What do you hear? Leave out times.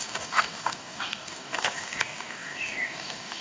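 Scattered sharp crackles and rustles, like dry leaves and twigs being stepped on, through the first two-thirds.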